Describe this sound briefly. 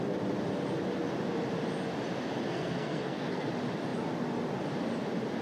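Federal Signal Thunderbolt outdoor warning siren winding down.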